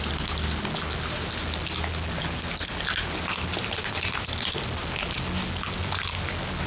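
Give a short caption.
English Bulldog puppy chewing and gnawing a chew bone.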